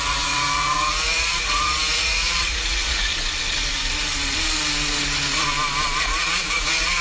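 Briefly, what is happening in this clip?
TM KZ10B 125 cc two-stroke shifter kart engine heard onboard at racing speed, its revs climbing and falling again and again as it accelerates out of corners and slows for the next.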